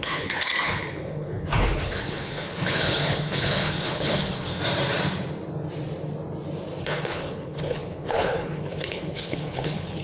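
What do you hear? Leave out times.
Kitchen handling sounds: a plastic jar being opened and turned over, with a spoon clinking and knocking against it now and then.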